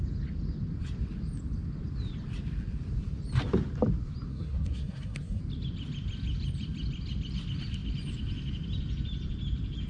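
Outdoor ambience on calm water: a steady low rumble throughout, a brief louder sweep about three and a half seconds in, and scattered short high chirps. From about five and a half to nine and a half seconds in, a rapid high-pitched trill of many evenly spaced pulses.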